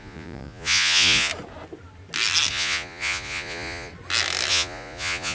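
Baitcasting fishing reel being cranked in short bursts of whirring, three main ones about a second and a half apart with shorter ones near the end.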